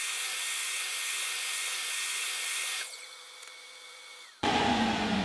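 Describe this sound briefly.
Sliding compound mitre saw running and cutting a dado in a wooden board in two loud passes, each a shallow cut held by the depth stop.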